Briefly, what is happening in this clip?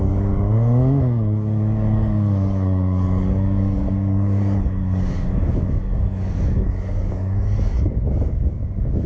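Side-by-side UTV engine running steadily.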